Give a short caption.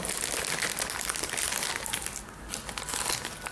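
Clear plastic packaging bag crinkling and rustling in irregular bursts, with short quiet gaps, as a cable is handled and taken out of it.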